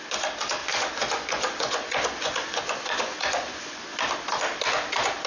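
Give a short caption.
Typing on the keyboard of a SunRace HyperBook 1000 laptop.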